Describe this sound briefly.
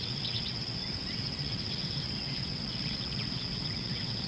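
Steady high-pitched insect drone running unbroken, with many short bird chirps scattered throughout, over a steady low background noise.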